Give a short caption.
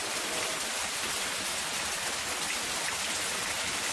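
Soft rain falling steadily on zinc sheeting: a dense, even patter of drops ticking on the metal.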